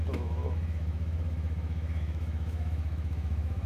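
Motor scooter engine idling steadily, a low, fast, even pulse.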